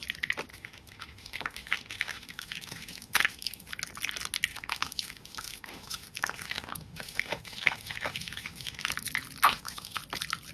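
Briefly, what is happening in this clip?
Soaked, mushy bar soap being lathered into thick foam: a dense, irregular run of soft wet clicks, squelches and crackles.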